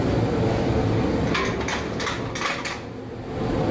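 Kitchen work: a handful of sharp knocks and clanks, as of metal pots and utensils, over a steady low hum, most of them bunched in the middle with one more near the end.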